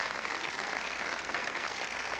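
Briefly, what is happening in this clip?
Television studio audience giving a long, steady round of applause to welcome a guest onto the set.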